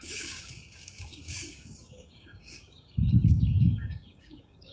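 Small birds chirping in the background, with a brief high rustling hiss near the start and a low rumble lasting under a second about three seconds in.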